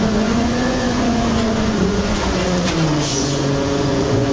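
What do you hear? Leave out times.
Orion V transit bus's Detroit Diesel Series 50 engine with its Allison B400R automatic transmission, heard from inside the passenger cabin.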